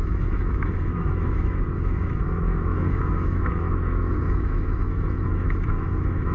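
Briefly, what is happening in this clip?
Quad bike engine running steadily under way, recorded close up, with a few brief knocks through the ride.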